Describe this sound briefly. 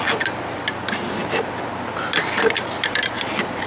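A flat metal blade scraping and picking at thick caked carbon soot in the variable-geometry (VGT) vane section of a BMW 320d GT diesel turbocharger cartridge, in quiet, irregular short scrapes and light metallic clicks. The carbon is heavy enough to keep the VGT vanes from moving smoothly.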